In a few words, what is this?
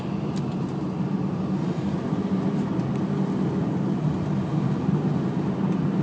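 car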